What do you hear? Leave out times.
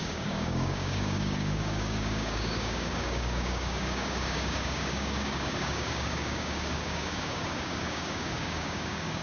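Khlong Saen Saep commuter boat pulling away from the pier.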